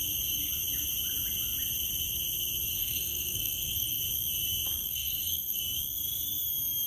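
A steady, shrill insect drone in several high-pitched tones, rising slightly in pitch near the end.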